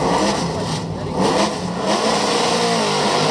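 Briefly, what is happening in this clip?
McLaren M10 Formula 5000 race car's Chevrolet V8 running.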